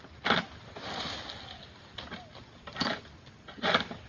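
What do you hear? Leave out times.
Pole sickle hacking at oil palm fronds high in the crown: four sharp cutting strokes.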